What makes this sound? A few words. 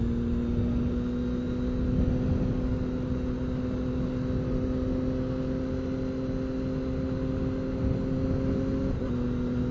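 motorcycle engine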